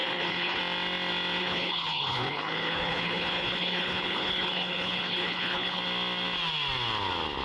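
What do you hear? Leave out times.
Small Maruyama 20 cc two-stroke brush-cutter engine revved to high speed.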